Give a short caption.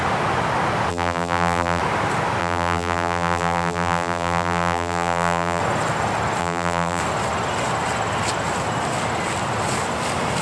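Steady, even outdoor background noise with no distinct event, broken only by a few faint clicks.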